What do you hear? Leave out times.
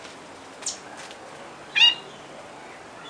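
Birds calling.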